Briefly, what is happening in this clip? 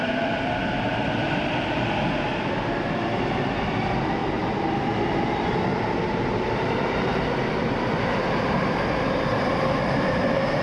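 JR East E233 series electric train pulling away and speeding up.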